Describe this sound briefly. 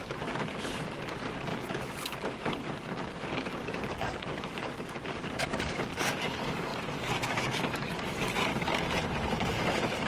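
Steady rain falling on a car's roof and windows, heard from inside the car, with many small scattered drop hits.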